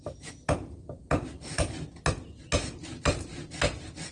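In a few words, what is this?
metal file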